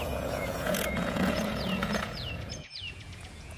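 A bird chirping in short downward-sliding notes, several in a row, over a steady background rush that drops away about two and a half seconds in.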